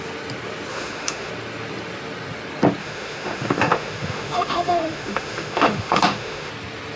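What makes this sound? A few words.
sander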